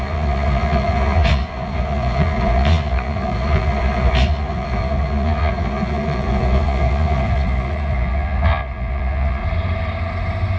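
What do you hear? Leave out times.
Watson 2500 foundation drilling rig's diesel power unit running steadily under load as the soil-laden auger is lifted and swung, with a few sharp knocks from the rig.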